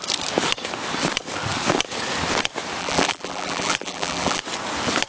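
Handmade copper-headed camping hammer driving a 40 cm forged tent peg into gravel: a steady run of about nine sharp metal-on-metal strikes, roughly one and a half a second, each with a brief bright ring.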